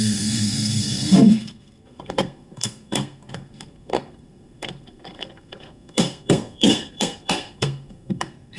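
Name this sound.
toy car motor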